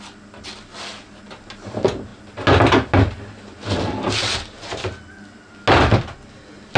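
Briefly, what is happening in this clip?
Irregular knocks, thuds and some scraping as a glass-fibre wind-turbine blade mould is unbolted and prised open, its halves handled and set down on a wooden workbench.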